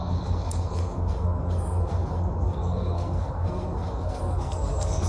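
Woodland ambience: a steady low rumble with several faint, short bird chirps high above it and faint scattered steps.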